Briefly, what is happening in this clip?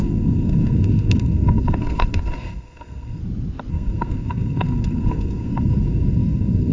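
Norco Sight Alloy full-suspension mountain bike riding fast down a dirt trail, heard from a rider-mounted action camera: a steady low rumble of tyres on dirt with frequent clicks and knocks as the bike rattles over roots and stones.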